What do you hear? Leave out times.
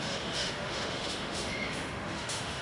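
Birds calling over steady outdoor background noise, with many short calls scattered throughout.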